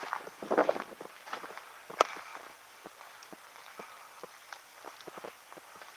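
Slow footsteps on gravel and dry grass, irregular and cautious, with one sharp click a little over two seconds in.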